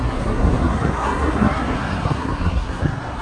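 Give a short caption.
Road traffic on the bridge roadway, cars passing one after another in swells and fades, with a heavy low rumble.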